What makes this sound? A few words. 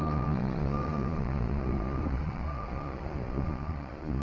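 backup alarm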